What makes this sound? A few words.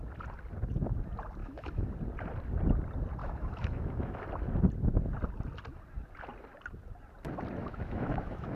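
water lapping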